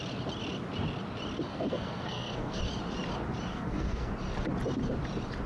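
Water lapping against a fishing kayak's hull, with a rapid repeating high-pitched whir over the first half and a few light knocks.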